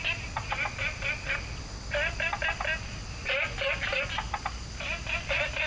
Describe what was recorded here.
Frogs chirping, Insects called, Small ecological pool, Dogs barking